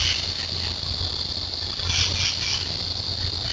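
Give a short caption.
Night insect chorus of crickets.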